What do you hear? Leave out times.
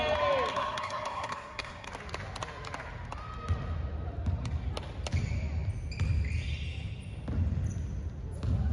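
Basketballs bouncing on an indoor court floor as players dribble during a game, echoing in a large sports hall, with players' voices calling out over it.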